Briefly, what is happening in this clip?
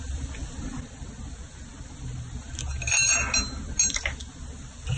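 A low, steady room hum with a few small, faint clicks and taps: a dotting stylus being dipped in a paint pot and touched to the canvas as dots are placed.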